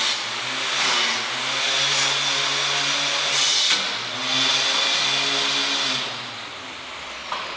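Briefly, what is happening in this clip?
Angle grinder running at full speed, its abrasive disc grinding against a metal plate in several bursts of harsh scraping noise.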